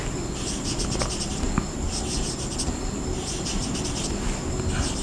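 Marker pen drawing on a whiteboard: short scratchy strokes in several runs of a second or less as lines and small dots are drawn.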